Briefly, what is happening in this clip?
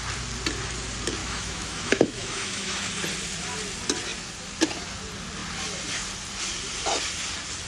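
Beef and pickled spinach sizzling in a hot steel wok.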